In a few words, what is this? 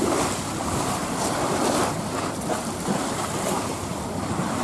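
wind and waves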